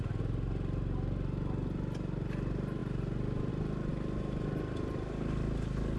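Motorcycle engine running steadily while riding along a muddy dirt road, heard from the rider's seat.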